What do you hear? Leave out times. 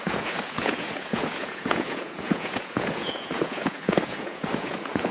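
Footsteps of a hiker walking along a dirt forest trail: an uneven, continuous run of steps with small knocks and rustles.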